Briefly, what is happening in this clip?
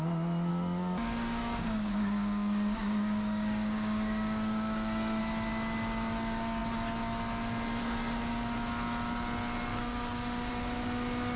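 Toyota Vios race car's 1NZ four-cylinder engine running hard on track.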